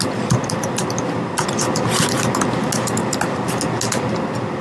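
Typing on a computer keyboard: a faint, irregular run of quick key clicks as a short phrase is typed.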